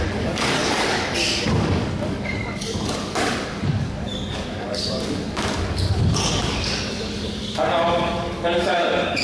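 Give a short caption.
Squash rally: sharp, irregular smacks of the ball off rackets and the court walls, with players' footfalls on the wooden floor, echoing in a large hall.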